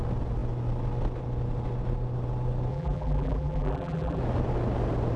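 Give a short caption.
Motorcycle engine running at a steady road speed with wind rush on the microphone, its pitch drifting up and down a little as the speed changes.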